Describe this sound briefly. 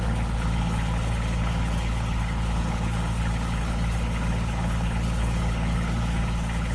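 Kubota L3400 compact tractor's three-cylinder diesel engine running steadily.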